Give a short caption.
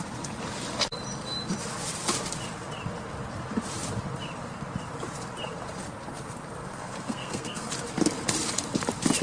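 Goat kids moving about a straw-covered pen, their small hooves tapping and scuffing on straw and wooden boards in short irregular clicks.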